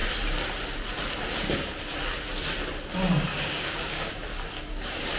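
Rustling and crinkling of tent fabric and its carry bag being handled as a packed tent is pulled out of the bag.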